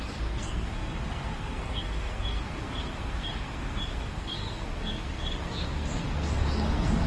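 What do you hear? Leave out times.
Eastern spot-billed duck ducklings peeping faintly.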